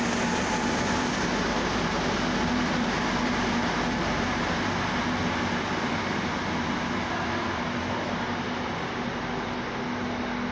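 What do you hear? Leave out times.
Madrid Metro 2000B-series electric train pulling out of the station and running off into the tunnel. Steady rumble of wheels on rail with a low steady hum, fading gradually as the train draws away.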